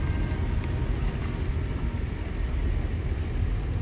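Heavy diesel truck pulling away, its engine a steady low rumble.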